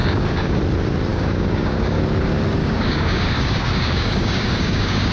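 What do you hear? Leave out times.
Heavy wind buffeting on the microphone over a vehicle's engine running at road speed.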